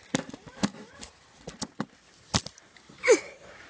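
Handling knocks and bumps from a phone being set down and someone shifting about in a cramped space, about five sharp separate knocks. A little over three seconds in there is a short grunt that falls in pitch.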